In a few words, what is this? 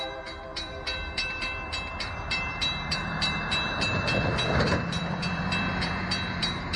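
train horn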